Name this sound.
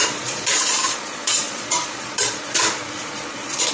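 frying food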